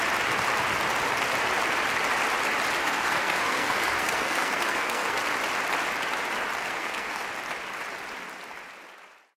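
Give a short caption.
Concert audience applauding.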